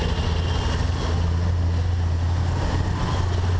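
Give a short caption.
Dense, slow-moving road traffic heard from a small scooter in the jam: a steady low engine hum under a constant mix of surrounding car, motorcycle and truck engines.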